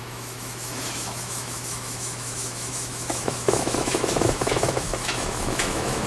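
Handling noise from a handheld camera: hands rubbing and scraping against the body near the microphone, louder and denser from about three and a half seconds in, over a low steady hum.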